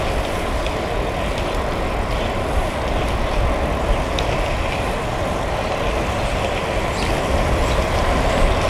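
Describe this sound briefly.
Steady rolling noise of a bicycle ridden along an asphalt path, with faint light ticks scattered over it.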